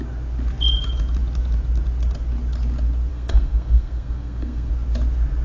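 Computer keyboard typing: irregular keystrokes and clicks, a few sharper than the rest, over a steady low hum. A short high-pitched tone sounds about a second in.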